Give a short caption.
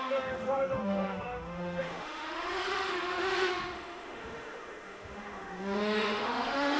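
Naturally aspirated Formula Renault 3.5 V6 race engine at high revs, its pitch climbing and dropping with gear changes and braking between corners.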